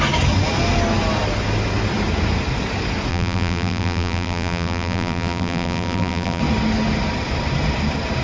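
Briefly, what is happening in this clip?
Volkswagen Tiguan Allspace's 1.4 TSI four-cylinder petrol engine idling with a steady low hum.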